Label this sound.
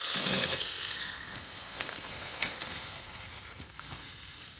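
chainsaw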